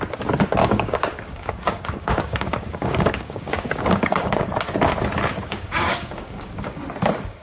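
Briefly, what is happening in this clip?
Plastic pet food bag crinkling and rustling in quick clicks as a cat moves about inside it.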